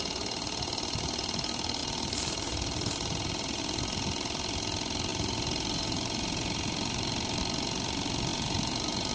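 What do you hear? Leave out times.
Panasonic heat pump's compressor running with a steady, rapid mechanical rattle, the noise of a compressor the owner judges defective.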